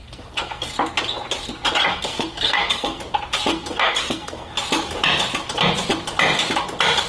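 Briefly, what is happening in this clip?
3/8-inch drive hand ratchet on a long extension, clicking in quick repeated strokes as a starter mounting bolt is worked loose with a 5/8 twelve-point socket, with small metallic clinks of the tool against the steel around it.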